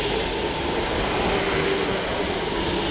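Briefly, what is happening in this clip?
CSR electric multiple unit pulling into the station alongside the platform.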